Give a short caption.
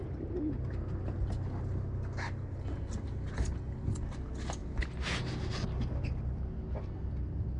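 Boat engine running steadily at idle, a low hum, with scattered sharp clicks and knocks on top.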